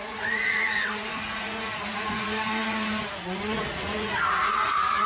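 Women screaming while riding in a dark-ride car, with short screams near the start and a longer, louder one about four seconds in. A steady low hum runs underneath.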